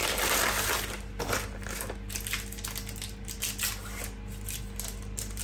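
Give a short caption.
Plastic Mars bar wrapper and packet crinkling as they are handled and torn open.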